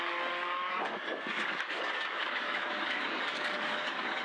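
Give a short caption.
A Subaru Impreza rally car heard from inside the cabin at speed on gravel. The engine's pitch rises and falls repeatedly as it revs through the gears, over steady tyre and gravel noise with many small clicks of stones.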